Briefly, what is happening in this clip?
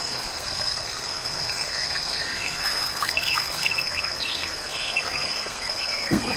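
Steady background noise with a constant high-pitched tone and scattered faint clicks and chirps.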